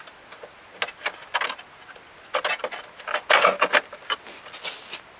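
Light clicks and scrapes of a graphics card being handled and pushed into its slot inside a desktop computer case, with a louder cluster of clicks about three and a half seconds in.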